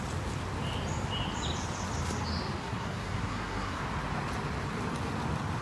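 Outdoor backyard ambience: a steady low background rumble with a few short high bird chirps between about one and two and a half seconds in.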